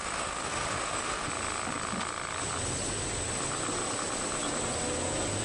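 Toyota MR2 Turbo's turbocharged four-cylinder engine idling, heard from inside the cabin. A steady high hum cuts off a little under two and a half seconds in, a few faint clicks follow, and a low rumble grows near the end.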